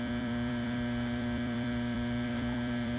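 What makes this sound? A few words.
electrical hum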